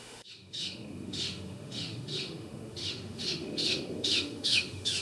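A bird calling outdoors: a rapid series of high chirps, each sliding downward in pitch, about three a second, starting about half a second in.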